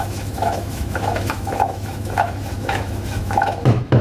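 Parsnip slices tossed in a stainless steel wok-style pan, clattering and sliding against the metal about twice a second over a light sizzle of butter. A few sharper knocks of the pan come near the end.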